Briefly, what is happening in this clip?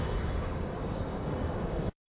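Steady traffic and road noise while moving along a busy city road: a continuous low rumble of engine and wind with a constant hiss.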